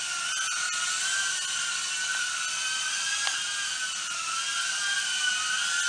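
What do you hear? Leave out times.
FuryBee F36 mini quadcopter's four tiny coreless motors and propellers whining at a high pitch as it flies, the pitch wavering up and down as the throttle and direction change.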